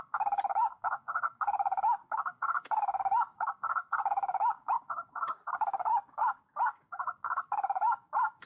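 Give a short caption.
White-breasted waterhen calls.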